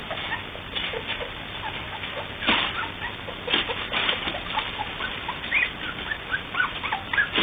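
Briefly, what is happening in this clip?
Three-week-old puppies giving many faint, short, high squeaks and whimpers, with a few soft knocks among them.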